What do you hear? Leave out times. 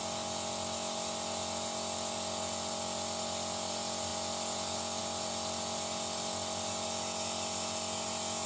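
Steady machine hum with a high air hiss from the carbon-cleaning rig, a hanging canister of Carbon Cleaner fluid on a compressed-air hose feeding into a car engine.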